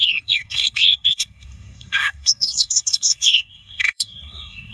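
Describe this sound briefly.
Songbirds singing.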